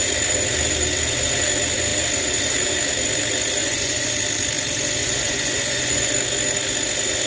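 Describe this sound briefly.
Grinding wheel running with a screwdriver shaft, spun in a cordless drill, pressed against it: steady metal grinding on the stone with a high motor whine, as the shaft is ground down thinner.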